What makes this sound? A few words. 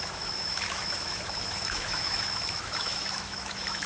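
crickets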